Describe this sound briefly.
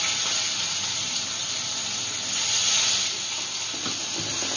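Chopped onion hitting hot oil in a kadai.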